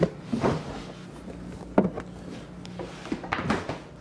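Refrigerator door being opened and shut, with a few separate knocks and clunks as a lidded plastic container is handled in and out. A low steady hum runs under the knocks for a few seconds.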